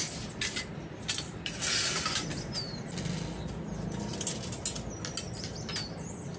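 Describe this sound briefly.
Stainless steel rack parts clinking and knocking against each other and the tile floor while they are fitted together and screwed up with a screwdriver.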